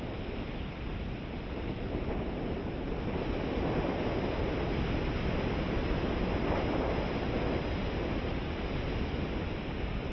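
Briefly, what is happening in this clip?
Wind rushing over the onboard camera of a 3.6 m RC glider in flight: a steady hiss with no motor heard.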